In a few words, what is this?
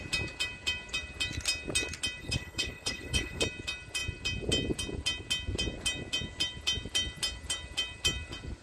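crossing bell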